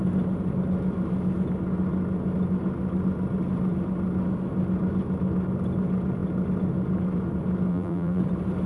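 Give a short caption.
Steady drone of a truck's diesel engine and road noise inside the cab, cruising at a constant speed: an even low hum that does not rise or fall.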